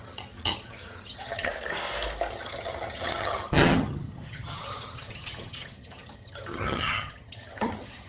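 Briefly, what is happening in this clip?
Water running from a bathroom sink tap and splashing in the basin.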